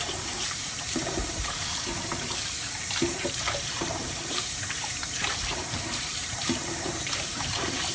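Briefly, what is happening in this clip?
Kitchen tap running cold water into a sink to rinse boiled pig stomach and chicken feet.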